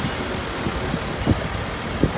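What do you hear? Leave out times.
An engine running steadily, a low even hum.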